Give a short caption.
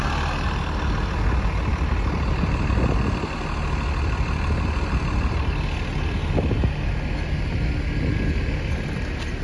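Diesel bus engines running: a Mercedes-Benz Citaro city bus pulling in to the stop and coming to a halt while another bus idles close by, with a steady low rumble throughout.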